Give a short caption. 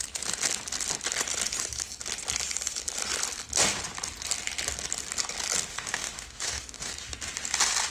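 Thin clear plastic wrapper of a dry instant-noodle block crinkling continuously as it is handled and opened.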